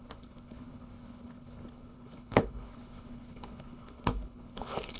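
Trading cards and packs handled by gloved hands: a light click, then two sharp knocks a couple of seconds apart, and near the end the crinkle of a foil card-pack wrapper being handled, over a faint steady hum.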